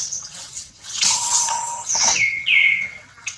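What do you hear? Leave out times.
Outdoor bird calls: repeated high chirps.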